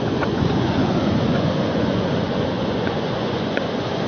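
Small waves breaking and foaming in over a stony beach, a steady wash of surf.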